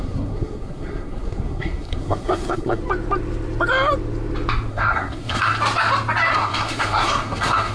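Chickens clucking and squawking, a few calls early and a dense agitated flurry from about halfway on, as the hens are freaking out while being caught. A steady low hum runs underneath.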